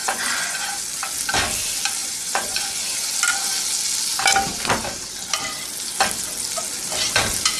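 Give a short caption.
Beaten egg sizzling in a hot frying pan as it is stirred and folded, with irregular clicks and scrapes of chopsticks and a spatula against the pan.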